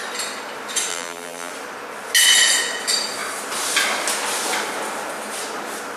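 Metal clanks and knocks from a home multi-gym machine, with one loud ringing metallic clank about two seconds in.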